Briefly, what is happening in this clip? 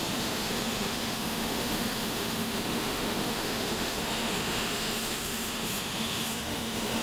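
Electric podiatry nail drill running steadily as its burr grinds down a fungal toenail, a continuous hiss over a steady hum, brightening at times as the burr presses on the nail.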